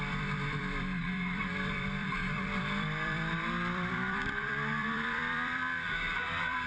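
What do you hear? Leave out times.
Triumph Daytona 675's inline three-cylinder engine running hard on track, with wind rush over the tank-mounted camera.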